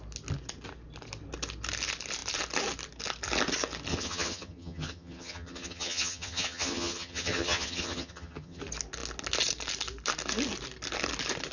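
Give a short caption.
Foil wrappers of 2019 Topps Finest baseball card packs being torn open and crinkled by hand, one pack after another, in repeated bursts of crackling.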